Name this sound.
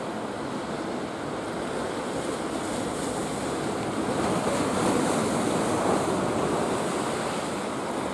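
ocean waves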